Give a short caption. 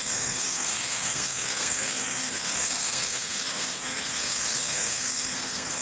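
Gas brazing torch flame hissing steadily as it heats an iron spindle joint for brazing.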